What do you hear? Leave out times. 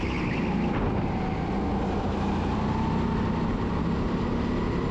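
A 270cc kart engine running hard on a lap, its pitch rising and falling as the throttle comes on and off through the corners.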